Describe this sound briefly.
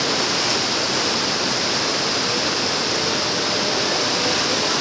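White water of the Düden River rushing steadily over rocks in fast rapids: a constant, loud, even hiss of water with no breaks.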